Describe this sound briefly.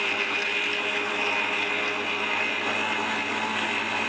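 Electric mixer grinder running at full speed, its small steel jar grinding sugar into powder: a loud, steady motor whine with a low hum.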